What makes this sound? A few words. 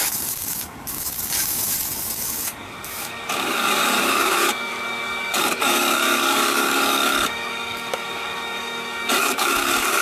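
power tools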